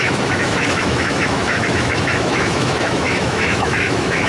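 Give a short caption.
A flock of whistling ducks calling: a continuous chatter of many short, overlapping high calls over a steady hiss.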